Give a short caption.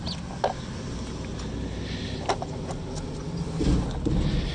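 Gloved fingers pressing a rubber O-ring back into the groove of a plastic bucket lid.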